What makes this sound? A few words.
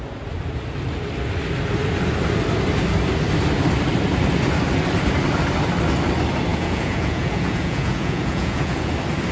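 freight train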